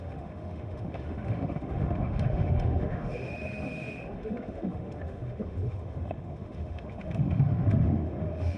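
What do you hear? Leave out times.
Underwater audio of a scuba dive.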